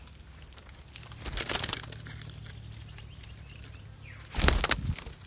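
Two short bursts of scratchy rustling, a weaker one about a second in and a louder one near the end: a red-breasted parakeet scrabbling on bark as it clambers into its tree-hollow nest.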